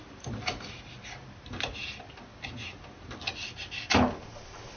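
Knife cutting meat on a chopping board: scattered light taps and scrapes, with one louder knock about four seconds in.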